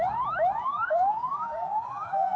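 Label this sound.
ambulance siren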